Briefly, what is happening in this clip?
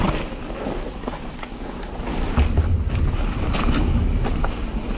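Mountain bike riding fast down a dirt and gravel forest trail: tyre noise and the bike rattling over bumps, with wind on the microphone.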